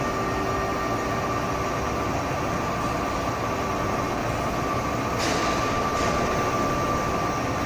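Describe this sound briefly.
Engine lathe running with a long metal shaft turning in it: a steady mechanical hum with a faint steady whine.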